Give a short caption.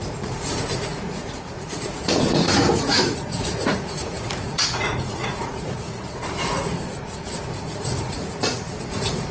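Carbon steel wok being wiped inside with a folded pad to spread oil for seasoning: a soft rubbing, broken by sharp metal knocks and clanks as the wok shifts on the cast-iron burner stand.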